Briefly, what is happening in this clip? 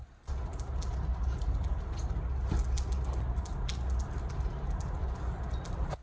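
Steady low outdoor rumble with many scattered light clicks and taps.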